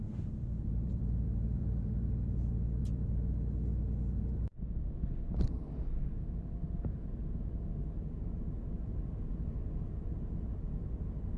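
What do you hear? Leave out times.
Scania R500 truck's 13-litre straight-six diesel heard from inside the cab, a steady low drone as it pulls under a 25-tonne load.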